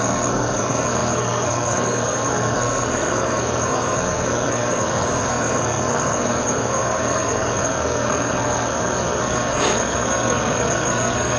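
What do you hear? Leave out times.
CNC vertical mill drilling an oil gallery into a billet aluminium big-block Ford engine block.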